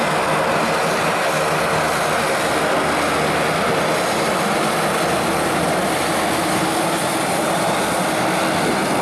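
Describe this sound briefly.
Beechcraft King Air twin turboprop engines running at high power as it rolls along the runway, with a steady, hissy sound.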